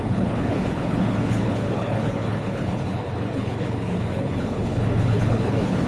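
Mercedes-Benz Citaro C2 city bus engine idling steadily while the bus stands still, a low even hum.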